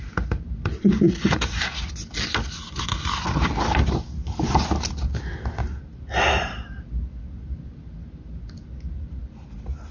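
Paper rustling and crackling as a picture book's page is turned and the book handled, with a short soft puff of noise about six and a half seconds in.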